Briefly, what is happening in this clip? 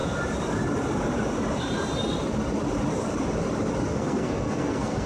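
Steady rumbling noise inside a New York City subway car standing still on the elevated tracks.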